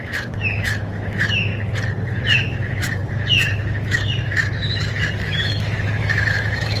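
Birds calling: a run of short, falling chirps, about two a second, with sharp clicks among them.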